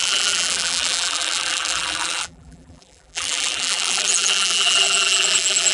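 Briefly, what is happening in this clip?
Cordless drill running into a hard wooden gate post, its motor whining steadily under load.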